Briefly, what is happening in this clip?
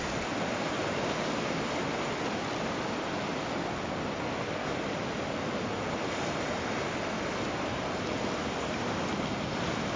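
Heavy surf: waves breaking in rough sea, a steady wash of water noise.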